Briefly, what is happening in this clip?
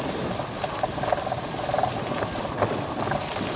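Bicycle riding along a road: a steady rush of tyre and wind noise, with a hum that swells and fades several times.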